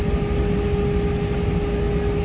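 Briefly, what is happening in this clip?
Airbus A320 jet engines heard from inside the cabin over the wing: a steady idle whine over a low rumble.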